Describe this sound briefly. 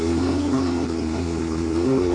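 Quad bike engine running under throttle, its note holding steady with several brief dips where the throttle eases off.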